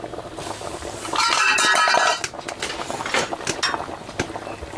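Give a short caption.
A ladle clinking and scraping against a large metal cooking pot while stirring boiling soup, with many short clinks and a few louder, longer scrapes spread through.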